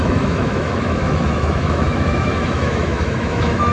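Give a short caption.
Heavy diesel earthmoving machinery running steadily with a low rumble.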